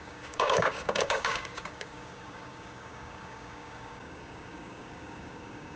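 A rechargeable battery being pushed into a slot of a multi-bay battery charger: a quick cluster of hard clicks and knocks, starting under a second in and lasting about a second and a half.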